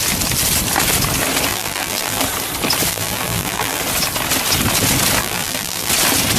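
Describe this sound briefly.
Mountain bike rolling down a dirt forest trail: tyres crunching over dirt and dry leaves, with many sharp clicks and rattles as the bike runs over bumps. A rushing noise builds steadily louder as the bike picks up speed.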